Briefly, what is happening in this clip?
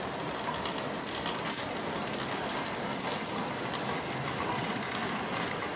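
Model railway locomotive pulling a full train of wagons round a test circuit: a steady whirring rumble of small metal wheels on track.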